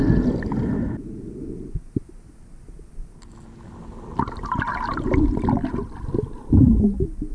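Muffled underwater sloshing and gurgling picked up by a submerged camera, coming in irregular low surges that are loudest near the start and about seven seconds in.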